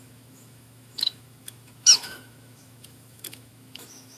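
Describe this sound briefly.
Small pet finches, orange-cheeked waxbills and a society finch, giving short high chirps at irregular intervals in a wire cage.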